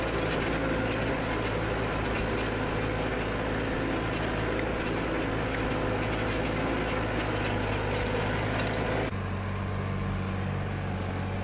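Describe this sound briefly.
Case IH JX70 tractor's diesel engine running steadily under load as it pulls a four-furrow plough through the soil, with a dense rasping noise over the engine note.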